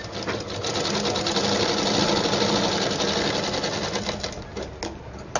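Sewing machine stitching blouse cloth in a fast, even run of stitches that starts about half a second in and stops near the end, followed by a few sharp clicks.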